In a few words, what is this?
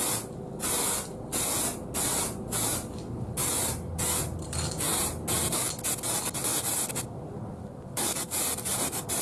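spray can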